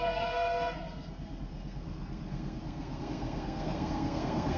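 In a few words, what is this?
passenger train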